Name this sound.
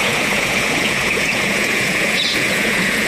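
animal call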